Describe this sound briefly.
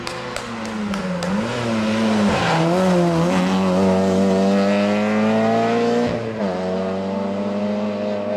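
Rally car engines revving hard as the cars pass one after another, the first a Citroën Saxo: the engine note dips and climbs with braking and gear changes.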